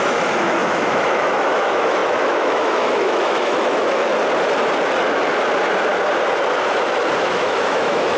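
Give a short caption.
Freight train of double-deck car-transporter wagons hauled by an E483 electric locomotive passing at speed, a steady loud rumble and rattle of wheels on the rails.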